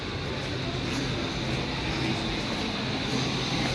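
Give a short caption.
Steady low rumble of outdoor street ambience, with faint voices in the distance.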